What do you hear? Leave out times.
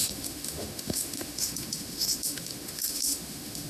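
Dwarf hamster nibbling and cracking seeds.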